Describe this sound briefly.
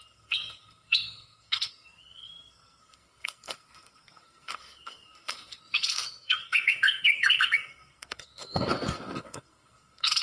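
Caged decoy bulbul (nok dok taeng) calling: a run of short sharp chirps and upward-slurred whistled notes.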